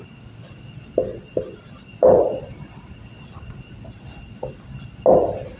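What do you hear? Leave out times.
A marker drawing and tapping on a whiteboard, with scattered light clicks and a few sharper hollow knocks on the board.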